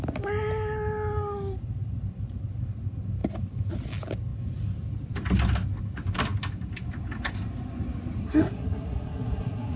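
A single drawn-out meow lasting a little over a second, holding a fairly steady pitch. It is followed by scattered light knocks and rustles of handling, and a short rising squeak near the end.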